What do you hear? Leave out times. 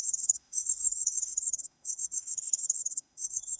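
Cuckoo chick begging for food.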